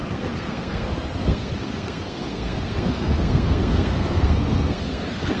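Flash-flood torrent of muddy water rushing down a valley: a steady, loud rush of water with a deep rumble underneath.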